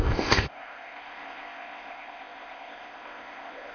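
A brief rush of river water noise that cuts off abruptly under a second in, leaving near silence with only a faint hiss.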